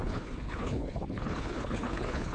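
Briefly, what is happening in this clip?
Mountain bike ridden at speed down a dirt forest trail: steady wind rush over the camera microphone, with tyres running over dirt and roots and the bike knocking and rattling over bumps.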